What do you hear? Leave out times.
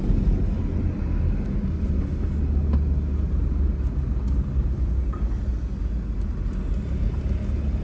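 Nissan Patrol driving on the road: a steady low rumble of engine and road noise.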